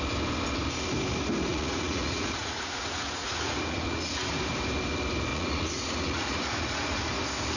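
Automatic case erector and carton sealing machine running: a steady motor and conveyor hum with a thin, steady high whine, and stretches of hiss that come and go every second or two as a carton passes through the folding and taping section.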